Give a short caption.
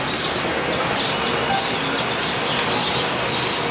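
Steady outdoor background noise with frequent short, high-pitched bird chirps coming in clusters.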